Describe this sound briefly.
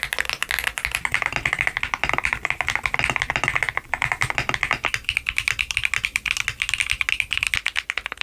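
Steady, fast typing on mechanical keyboards, one after another.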